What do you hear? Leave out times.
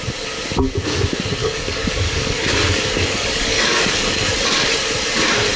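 Bulleid Battle of Britain class steam locomotive 34070 Manston, a three-cylinder Pacific, pulling away with a train.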